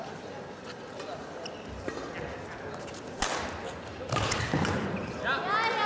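Indoor sports hall background noise with murmuring voices, broken by one sharp knock about three and a half seconds in and a short rustling burst after it; a voice starts speaking near the end.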